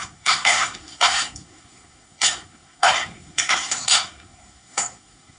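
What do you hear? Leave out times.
Cutlery clinking against dishes.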